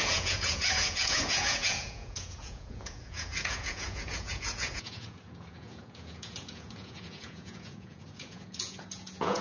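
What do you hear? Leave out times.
Hacksaw blade scraping the worn oil-return scroll threads on a Massey Ferguson tractor's crankshaft rear end, in quick repeated rasping strokes of metal on metal, as the thread is recut deeper so the rear main seal stops leaking.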